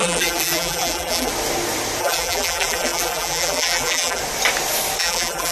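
A serving utensil clinking and scraping against a steel pan and plate as cooked okra sabzi is dished out, in scattered light clicks over a quiet background.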